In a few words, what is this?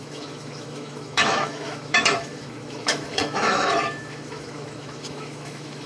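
cooking utensil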